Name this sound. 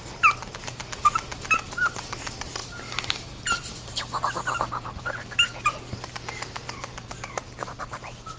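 puppy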